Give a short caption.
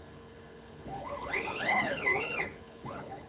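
Axis drive motors of a DIY CNC lathe moving the gang-tool slide, whining in two bursts whose pitch rises and falls as the axes speed up and slow down.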